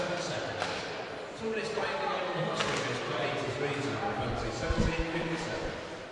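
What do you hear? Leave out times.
Ice hockey rink ambience: crowd chatter in a large hall, with a few sharp knocks of stick, puck or boards.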